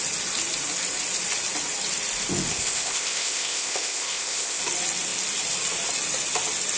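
Kadhai chicken sizzling steadily in a non-stick pan, with chopped tomato just added on top. There is one brief low bump a little over two seconds in.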